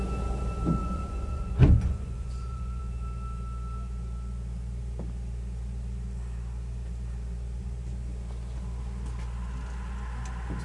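Inside a Sapporo subway 9000-series car at a station stop. A held warning tone sounds, the sliding doors shut with a single loud thump a little over one and a half seconds in, then the car's steady low hum carries on.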